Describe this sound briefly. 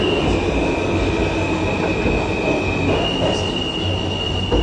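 R160A-Alstom subway car heard from inside with its air conditioning off: steady rumble of wheels on rail with a few knocks, over a high whine that shifts pitch in steps several times.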